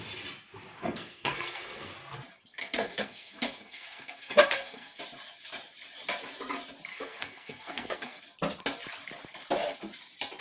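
Metal spoon stirring a stainless steel pot of cooked bugnay berries and liquid, clinking and scraping irregularly against the pot's sides and bottom, with brief lulls about two and a half seconds in and near the end. The berries are being mixed with dissolved brown sugar and yeast for wine.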